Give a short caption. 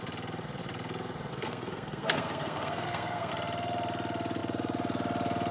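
A few scattered clicks and knocks.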